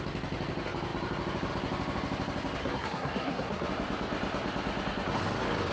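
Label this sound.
motorcycle engine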